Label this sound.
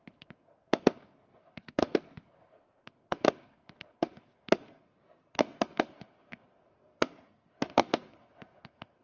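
fireworks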